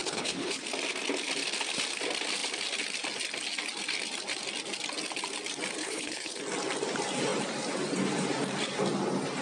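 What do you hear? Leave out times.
Industrial shredder running with a steady motor hum.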